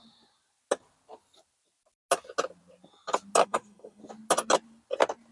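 Irregular metallic clicks and clinks of a curved gooseneck wrench working a dashboard bolt by the windshield, growing more frequent after about two seconds, with a faint low hum in the middle.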